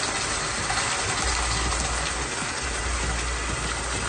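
Thick blended tomato puree poured from a plastic bowl into a pan of frying chicken, the pan sizzling steadily as it goes in, with a low rumble through the middle.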